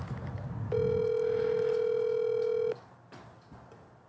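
Ringback tone of an outgoing phone call, heard over a phone's speaker: one steady ring lasting about two seconds, starting about a second in, while the call goes unanswered.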